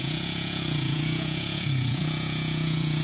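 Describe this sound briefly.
Small commuter motorcycle engine running loudly and unevenly, its revs rising and falling as the bike is worked through deep mud under heavy load.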